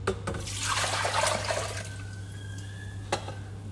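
Ricotta whey being poured out of a plastic basin: a splashing gush of liquid lasting about a second and a half, with a few light knocks. A steady low hum runs underneath.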